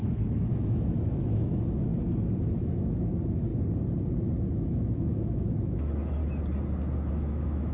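Jet airliner cabin noise heard from a window seat: a loud, steady low rumble of the engines and airflow. About five and a half seconds in it changes abruptly to a steadier low drone, as in flight.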